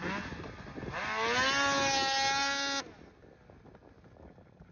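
Snowmobile engine revving in short blips, then climbing to high revs and holding there for about two seconds as the sled churns through deep ditch snow, before the sound cuts off suddenly about three seconds in.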